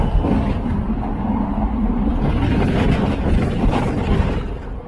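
Hong Kong double-decker tram running along the street: a steady rumble with a low hum that grows louder from about halfway through, then eases off near the end.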